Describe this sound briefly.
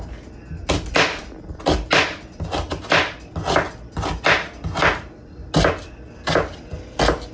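Kitchen knife chopping a red onion on a plastic cutting board.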